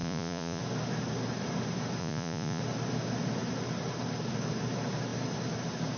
Pacific Heights, San Francisco, CA, USA - burning up!
A recording of a old heater, dank grubby basement/inlaw apt. low heating ducts everywhere... the film "Brazil"/ small space/ iphone app/ getting ready to leave for school/ inside the actual unit vent close to flames.
26 September 2012